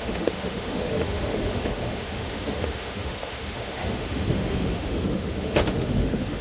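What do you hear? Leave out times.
Heavy rain with a continuous low rumble of thunder.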